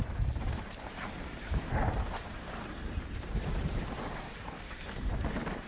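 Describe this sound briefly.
Wind buffeting the microphone of a mountain bike's camera riding fast down a dirt trail.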